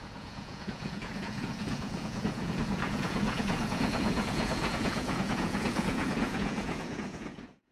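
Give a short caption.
Steam train.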